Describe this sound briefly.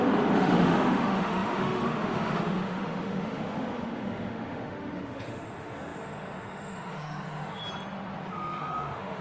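Automated side-loader garbage truck: the diesel engine runs steadily under a series of sharp metal clanks and knocks.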